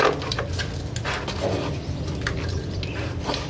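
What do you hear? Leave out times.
Scattered light taps and clicks.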